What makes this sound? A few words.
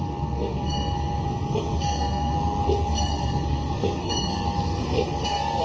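train horn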